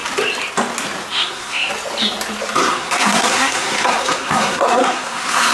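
Plastic-bottle fish traps being handled on a string, the bottles knocking and rattling against each other, with a sharper knock about four and a half seconds in.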